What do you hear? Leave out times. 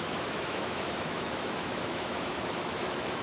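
Shallow river riffle rushing steadily over stones, an even wash of moving water.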